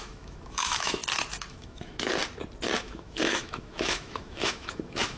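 A cat chewing, with loud crunches close to the microphone, roughly one every half second to second.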